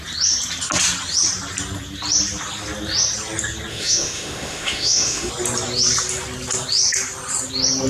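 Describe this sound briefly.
A bird chirping over and over outdoors.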